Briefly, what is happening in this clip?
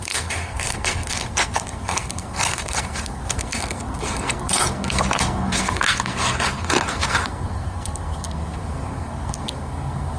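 Scissors snipping through a folded paper bag along its edge, with the paper crinkling and rustling as it is handled.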